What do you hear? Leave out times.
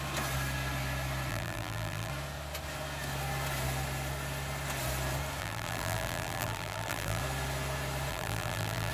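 Tracked rice combine harvester's diesel engine running steadily under load, its low note swelling and easing slightly as the machine works through deep mud.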